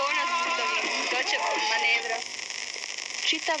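Speech: a woman talking, with some held tones underneath, breaking off about two and a half seconds in; after a brief quieter gap, another voice begins near the end.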